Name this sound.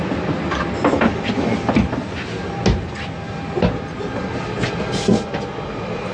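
footsteps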